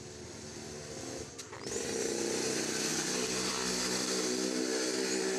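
A small combustion engine running, getting louder and shifting in pitch about two seconds in, then holding at a steady pitch.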